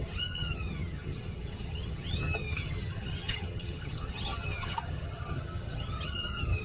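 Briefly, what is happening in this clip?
Newborn sphynx kitten mewing again and again.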